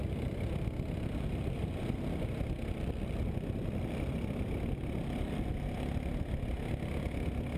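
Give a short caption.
Onboard sound of a racing kart at speed: its engine running hard and steadily under a heavy low rumble, with no big change in level.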